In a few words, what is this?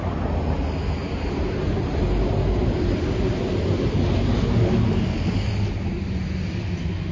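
traffic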